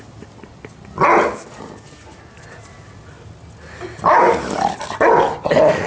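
Dog barking in play: one bark about a second in, then a quick run of several more barks over the last two seconds.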